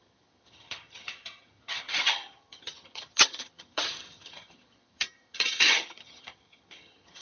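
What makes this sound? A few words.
handling objects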